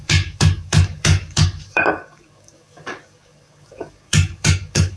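Stone pestle pounding a lemongrass stalk against a stone mortar to bruise it. It gives a run of six sharp thuds about three a second, a lighter knock, a pause, then three or four more thuds near the end.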